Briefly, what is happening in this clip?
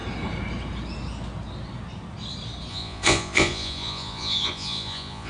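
Scattered sharp metallic clicks and clinks of hand tools working on a scooter's CVT: a socket and torque wrench on the variator nut, held by a clutch holder tool.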